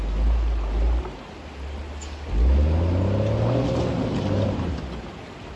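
Unimog truck's diesel engine revving up about two and a half seconds in, its pitch rising and then holding for about two seconds under load on the river crossing. Low irregular rumbling comes before and after it.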